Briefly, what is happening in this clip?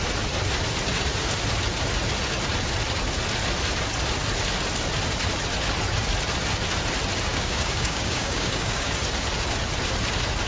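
Steady rain falling: a dense, even hiss of rain with countless small drop ticks, holding the same level throughout.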